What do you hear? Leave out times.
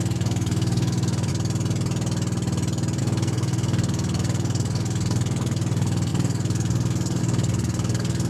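Engine of a motorized outrigger boat (bangka) running at a steady speed, a loud, even drone with the rush of wind and water over it.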